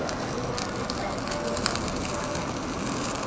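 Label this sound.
blowtorch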